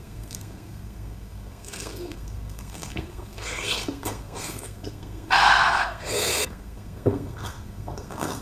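Close-miked eating sounds: a person chewing and biting into food, here fried chicken lollipop and pizza, with scattered short crackles and two louder bursts about five and a half seconds in.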